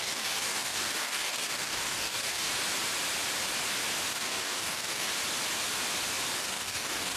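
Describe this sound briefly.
Salto Santa Clara waterfall's two streams plunging into their plunge pool: a steady, hissing rush of falling water.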